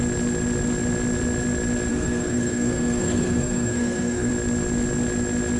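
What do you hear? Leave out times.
Twin electric motors and propellers of a Multiplex Twinstar 2 model plane in flight, picked up by an onboard microphone: a steady, loud droning whine with a slight pulsing, stepping down a little in pitch a few times. A constant high-pitched whine sits above it.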